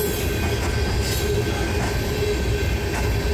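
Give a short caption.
Loaded tank cars of a BNSF ethanol freight train rolling past at speed: steady rumble, irregular clicks from the wheels over the crossing, and a held wheel squeal.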